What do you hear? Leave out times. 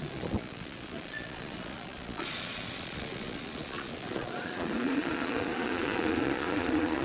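Class 313 electric multiple unit.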